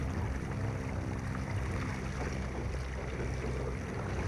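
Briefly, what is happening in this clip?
Wind buffeting the microphone, with water rushing and splashing along the hull of a small sailboat under way.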